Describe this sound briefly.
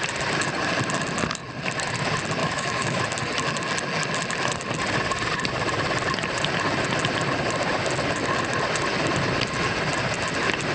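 Bicycle freewheel hub ticking rapidly and continuously as the bike coasts, over road and wind rush.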